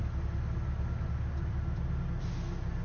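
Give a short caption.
Steady low engine and road rumble of a moving car, heard from inside the cabin.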